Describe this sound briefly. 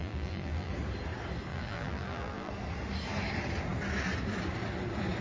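Steel wheels of a trailer-on-flatcar intermodal freight train rolling steadily past on the rails.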